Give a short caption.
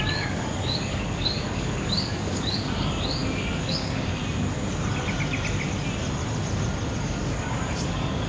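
Birds calling over a steady low rumble.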